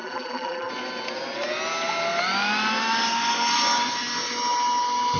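Bosch stand mixer running on high with its twin wire whisks beating egg whites: a steady motor whine that climbs in pitch about one and a half seconds in as it speeds up, then holds steady.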